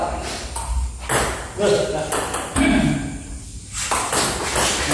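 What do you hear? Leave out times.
Table tennis rallies in a doubles match: the ball clicking quickly back and forth off paddles and the table, in runs broken by short pauses between points.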